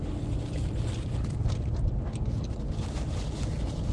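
Footsteps crunching through dry fallen oak leaves in a quick, irregular patter of faint crackles, over a steady low rumble.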